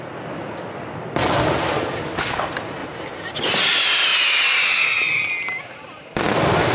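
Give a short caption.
Aerial fireworks display: a rapid, dense series of shell bursts and bangs.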